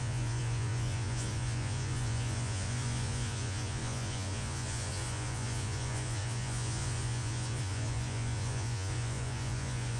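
Onions and chopped tomatoes sizzling steadily in hot oil in a non-stick kadai as they are stirred, over a steady low hum.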